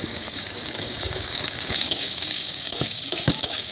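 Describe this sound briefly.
Hot oil sizzling hard in a black iron karahi, frying sliced onions.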